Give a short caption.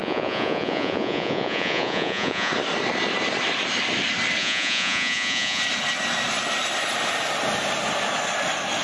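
Airbus A319 airliner on final approach, its twin jet engines growing louder as it comes in to land.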